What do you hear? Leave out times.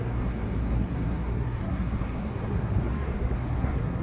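Light rail train heard from inside the car while running along the track: a steady rumble of wheels on rails and running gear.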